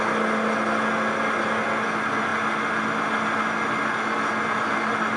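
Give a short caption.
Milling machine converted to CNC.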